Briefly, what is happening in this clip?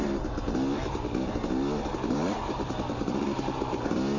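KTM 250 XC two-stroke dirt bike engine under way, its pitch rising and falling with the throttle, with wind rumble on the microphone.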